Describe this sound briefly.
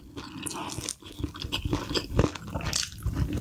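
Close-miked eating: wet, crunchy chewing and biting of sauce-coated fried chicken and spicy cream noodles, dense and continuous.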